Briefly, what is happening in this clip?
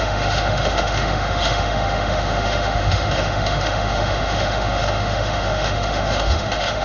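Kubota MX5800 tractor's four-cylinder diesel engine running steadily under load while the Land Pride rotary tiller behind it churns grass and soil, with scattered crackling from the tines. The sound eases off slowly as the tractor pulls away.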